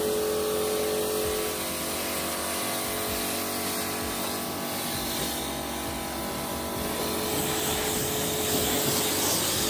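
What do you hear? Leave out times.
Electric pressure washer running with a steady motor hum and spray hiss.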